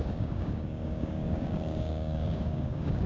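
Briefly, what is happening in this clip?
Motor vehicle engine running on the move over steady wind and road rush on the microphone.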